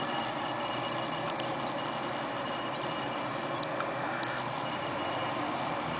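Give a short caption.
Steady engine rumble with a hiss over it and a few faint ticks.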